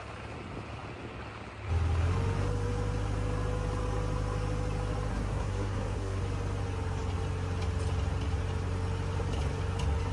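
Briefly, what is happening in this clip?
JCB 3DX backhoe loader's diesel engine running steadily as the machine drives.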